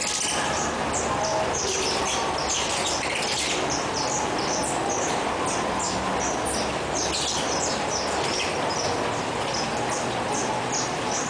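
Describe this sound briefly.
Saffron finches chirping.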